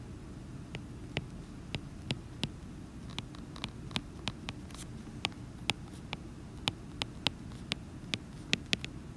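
A stylus tip tapping and ticking on a tablet's glass screen while handwriting, giving irregular light clicks a few times a second. A steady low hum runs under it.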